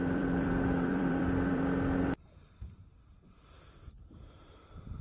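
Small boat's outboard motor running steadily under way, a loud steady hum with rushing wind and water noise. It cuts off abruptly about two seconds in, leaving a much quieter background.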